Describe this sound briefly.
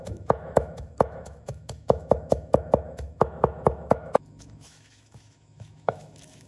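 A cleaver chopping fast on a wooden chopping board, cutting garlic, spring onions and red chillies in quick runs of knife strikes.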